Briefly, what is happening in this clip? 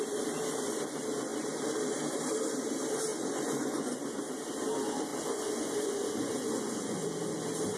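Freight train's covered hopper cars rolling past close by: a loud steady rumble of steel wheels on the rails, with some wheel squeal.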